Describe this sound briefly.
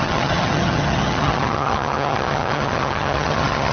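Outdoor background noise of road traffic, with vehicles passing and swelling louder now and then, and wind buffeting the microphone.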